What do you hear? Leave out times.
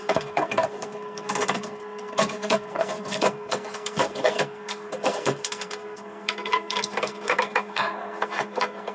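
Irregular knocks, taps and clatter of particleboard desk panels and parts being handled and fitted together during flat-pack furniture assembly, over a faint steady hum.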